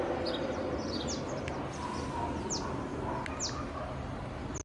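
Distant Airbus H225M twin-turbine military helicopter giving a steady low rumble, with small birds chirping in short, quick, downward-sweeping calls over it. All sound cuts off abruptly near the end.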